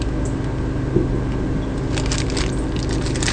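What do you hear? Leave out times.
Irregular scraping, rubbing and rustling noises.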